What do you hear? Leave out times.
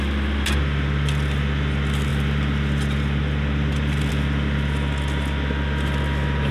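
Branson compact tractor's diesel engine running steadily under load, its note shifting a couple of times.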